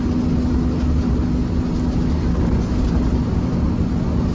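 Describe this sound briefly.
Steady low rumble of a moving bus, engine and road noise together.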